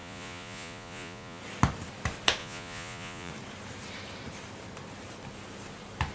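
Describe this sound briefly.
Soft bread dough slapped and pressed against a wooden worktable by hand as it is rounded into a ball: about seven short, sharp slaps and thumps.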